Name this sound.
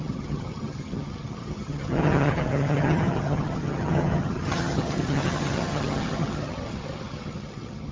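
thunder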